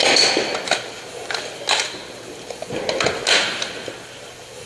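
Sharp clacks and knocks: a quick cluster of several right at the start, then single louder clacks about two and three and a half seconds in, with a few faint ticks between.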